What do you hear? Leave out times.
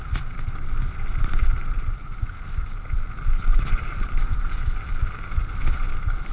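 Downhill mountain bike running fast over a rough gravel and dirt trail: a continuous rumble of tyres and wind buffeting the microphone, broken by a few sharp knocks as the bike hits bumps.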